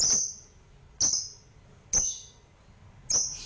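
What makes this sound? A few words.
lovebird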